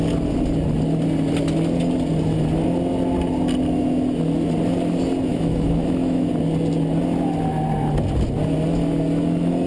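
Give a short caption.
BMW E36 318is's four-cylinder engine at high revs, heard from inside the cabin.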